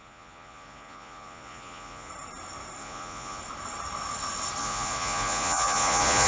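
Freight train of tank wagons approaching on the rails, growing steadily louder throughout and reaching full loudness near the end. Steady high ringing tones run over a rushing rail noise.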